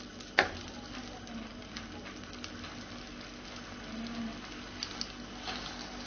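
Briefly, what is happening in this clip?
Two beef burger patties sizzling steadily in melted butter in a frying pan.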